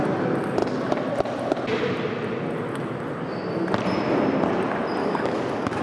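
Table tennis ball clicking off the paddles and the table during a rally: sharp, irregular ticks roughly a second or two apart.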